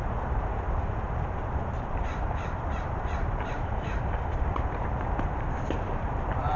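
A crow cawing once near the end, over a steady low rumble. Two sharp knocks come a little over a second apart just before the call.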